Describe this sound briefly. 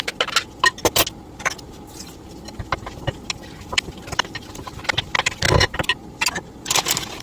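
Irregular clicks, knocks and scrapes of kitchen handling: a food processor bowl and a wooden spoon knocking and scraping as chopped mixture is scooped out into a glass bowl.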